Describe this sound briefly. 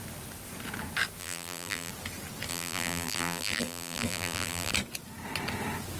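Light clicks and taps of small metal parts being handled on the aluminum frame plate of a Prusa i3 3D printer kit, scattered through.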